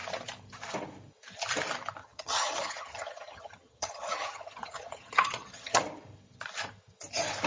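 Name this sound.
spatula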